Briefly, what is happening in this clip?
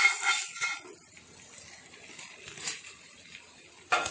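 A utensil and fried fish clinking, knocking and scraping against a serving plate as the fish are laid out on it: a string of separate knocks and short scrapes.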